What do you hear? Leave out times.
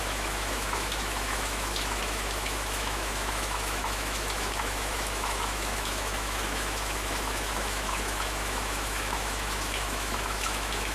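Rain falling steadily.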